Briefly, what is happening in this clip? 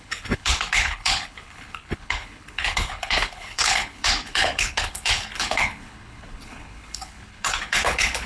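Spoon clinking and scraping against a glass mixing bowl while yogurt and tandoori masala are stirred together: quick irregular runs of clicks.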